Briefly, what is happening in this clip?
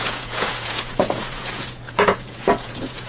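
Thin plastic bag crinkling and rustling in irregular bursts as it is pulled off and handled, with a few sharp knocks along the way.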